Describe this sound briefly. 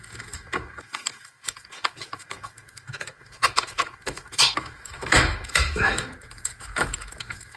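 Irregular small clicks and ticks of plastic and metal as hands handle wires and modular breakers on the DIN rail of an electrical distribution panel.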